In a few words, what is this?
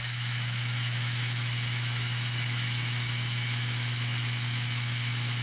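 toy train accessory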